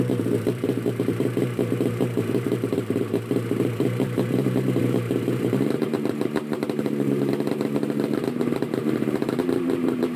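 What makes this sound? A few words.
snowmobile engine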